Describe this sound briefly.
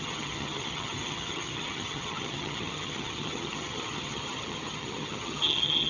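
Steady rushing and splashing of large jets of water pouring from big pump discharge pipes into a canal.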